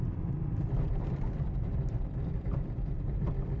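Car braking hard on a slippery snow-covered road with the anti-lock brakes working: a steady, uneven low rumble of the ABS pulsing the brakes and the tyres on packed snow, heard from inside the cabin.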